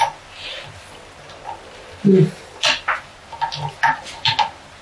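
Screwdriver turning a small screw into a carburetor to fasten the dash pot: a handful of faint, scattered metallic clicks and ticks, with a softer knock a little after two seconds in.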